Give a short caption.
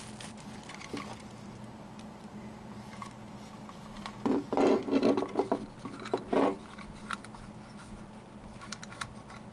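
Packaging being handled during an unboxing.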